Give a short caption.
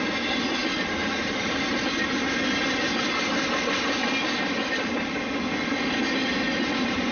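Intermodal freight train's flatcars, loaded with highway trailers and containers, rolling past: a steady rumble of steel wheels on the rails.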